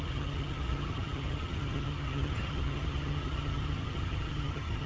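Steady low background rumble with a faint even hiss, no distinct events.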